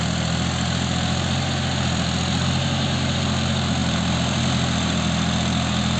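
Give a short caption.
John Deere tractor's diesel engine running steadily under load while pulling a rotary tiller through wet paddy mud.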